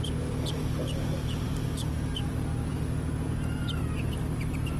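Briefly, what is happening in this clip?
Small birds chirping.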